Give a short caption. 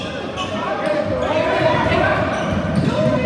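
A basketball bouncing on a hardwood gym floor during play, with crowd chatter filling the large hall.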